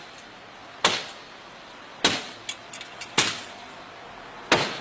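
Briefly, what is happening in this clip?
Heavy blows struck one after another on a black Mercedes-Benz S-Class saloon's bodywork as it is being smashed up.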